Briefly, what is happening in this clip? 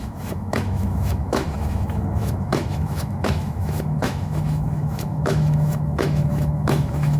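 A tarot deck being shuffled by hand.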